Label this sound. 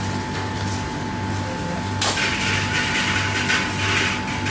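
machine hum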